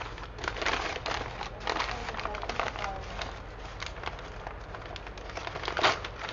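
Crumpled paper courier bag being handled and crinkled by hand, with crackling throughout. Two louder, sharper rips come near the end as the bag's edge is pulled open.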